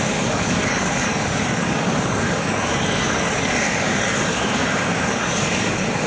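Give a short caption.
Large heavy-lift helicopter running on the ground at idle, its engines and slowly turning rotors making a steady noise with a thin high whine over it.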